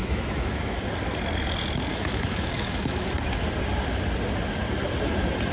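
Steady low rumble of road vehicle noise, with a few short sharp clicks and knocks between about one and three seconds in.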